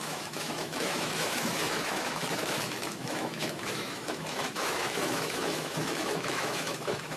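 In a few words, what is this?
lampshade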